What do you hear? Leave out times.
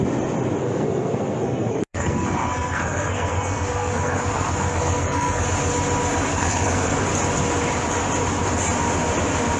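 Freight train of empty double-deck car-carrier wagons rolling past close by.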